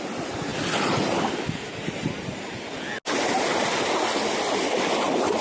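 Black Sea surf breaking and washing on the shore, with a wave swelling about half a second in. The sound cuts out for an instant about halfway, then returns louder and steadier.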